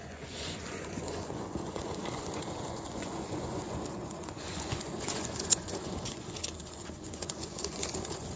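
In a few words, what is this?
tinder fire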